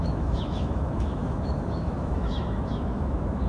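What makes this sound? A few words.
birds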